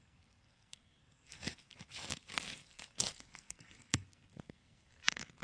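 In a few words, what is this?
dry leaves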